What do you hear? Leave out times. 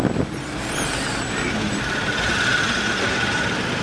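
Busy city street traffic heard from a car among auto-rickshaws, cars and motorbikes: a steady mix of nearby engines and road noise.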